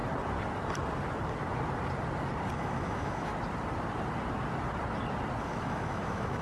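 Steady outdoor background noise, low and even, with a few faint clicks about a second and two and a half seconds in.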